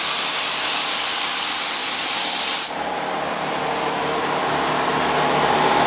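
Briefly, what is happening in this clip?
Gravity-feed spray gun spraying primer, a loud hiss of air in repeated passes that start and cut off sharply as the trigger is pulled and released, about seven in all. A lower, quieter hum fills the gaps between passes.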